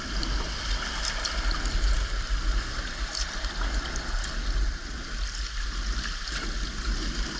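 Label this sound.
sea waves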